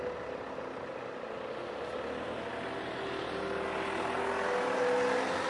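A white minibus driving past close by, its engine and tyre noise swelling to a peak about five seconds in and then easing off.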